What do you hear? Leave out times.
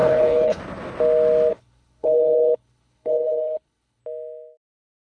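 Telephone busy signal.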